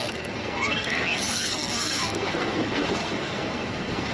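Seawater washing and splashing against the rocks of a jetty, with wind rumbling on the microphone. A few brief high squeaks that rise and fall come in the first two seconds.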